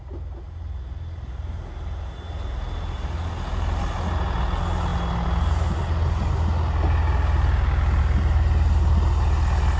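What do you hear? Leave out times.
Class 166 Turbo diesel multiple unit passing close by, its diesel engines rumbling and its wheels running on the rails.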